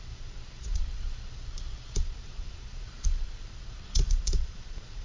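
Computer mouse button clicks: single clicks roughly every second, then a quick run of three about four seconds in.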